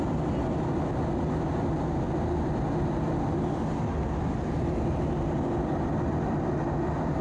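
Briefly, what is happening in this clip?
Steady cabin noise inside an Airbus A320 in flight: a constant rush of engine and airflow noise with a low, even hum underneath.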